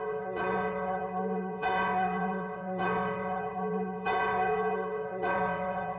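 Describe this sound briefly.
A large church bell cast by Michiels of Tournai in 1957, swung full circle in its frame.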